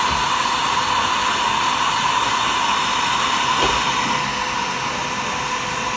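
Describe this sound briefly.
Drill Master electric heat gun running steadily, blowing hot air onto an adhesive GoPro mount to soften the adhesive pad and bond it to the helmet shell.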